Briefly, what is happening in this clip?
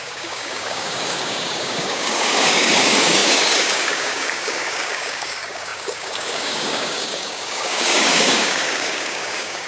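Ocean surf: waves washing in and drawing back.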